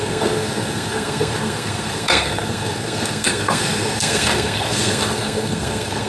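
Spatula stirring chickpeas in a watery tomato masala gravy in a metal kadai, over a steady sizzle of the simmering curry, with a few sharp clicks of the spatula against the pan in the middle.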